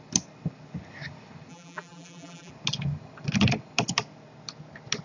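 Irregular clicks from a computer keyboard and mouse, with a quick run of several clicks from about three to four seconds in.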